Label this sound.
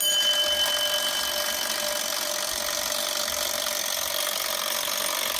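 signal bell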